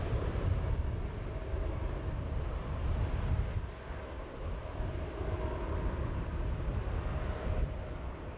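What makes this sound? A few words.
jet engine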